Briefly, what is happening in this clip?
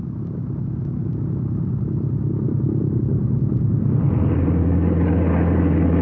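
Piston-engined propeller aircraft running, a steady drone that grows louder.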